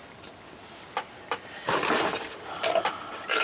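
Cardboard being handled and torn at its edges by hand: scattered small clicks and two short rasping spells, about two seconds in and again near the end.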